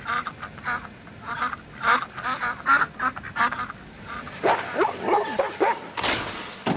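Dog barking in quick short yips, about three a second, then giving wavering, howl-like cries, followed by a brief rush of noise.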